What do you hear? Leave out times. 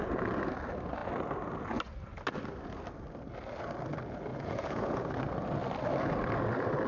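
Skateboard wheels rolling over brick pavers and pavement, a steady gritty rumble, broken by sharp clacks of the board popping and landing.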